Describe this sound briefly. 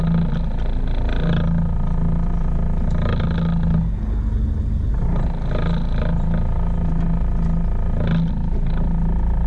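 Steady low rumble of a fishing boat's engine, with wind buffeting the camera microphone and occasional knocks.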